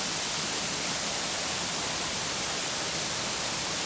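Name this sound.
stream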